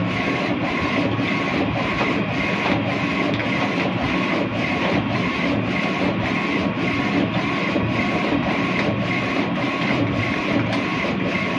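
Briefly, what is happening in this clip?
DTF printer with Epson XP600 printheads printing onto PET film: the printhead carriage shuttles back and forth with a steady mechanical whir and a faint steady whine.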